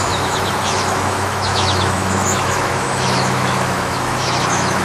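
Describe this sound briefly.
Small birds chirping.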